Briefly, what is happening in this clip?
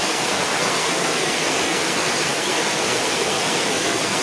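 River water rushing steadily, an even unbroken hiss with no other distinct sounds.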